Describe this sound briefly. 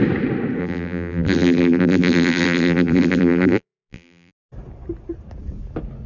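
Fireworks going off in rapid succession, a dense run of crackling bangs and sharp reports.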